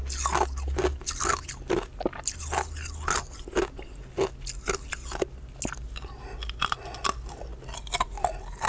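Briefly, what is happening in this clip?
Hard ice being bitten and chewed up close to the microphone: a dense, continuous run of sharp crunches, with some scraping of ice cubes in the bowl as more is picked out.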